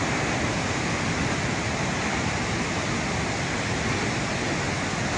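Steady rushing roar of a river in flood: a swollen, muddy torrent running far above its danger mark and carrying debris.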